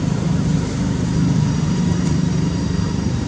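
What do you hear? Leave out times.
Steady low hum of a running engine, like nearby motor traffic, under a constant background noise.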